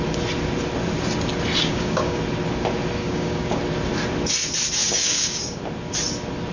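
Compressed-air blow gun blasting air through a small carburetor part: a hiss lasting about a second starts about four seconds in, followed by a short blast and then another.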